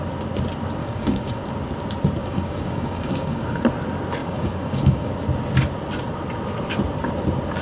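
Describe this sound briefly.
Kittens playing on a vinyl floor: scattered small clicks, taps and scratches from their claws and paws.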